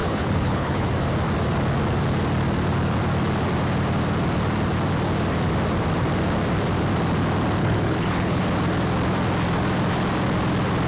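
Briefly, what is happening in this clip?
Loud, steady wind noise battering an action camera's microphone while riding a bike at speed, with a steady low drone underneath.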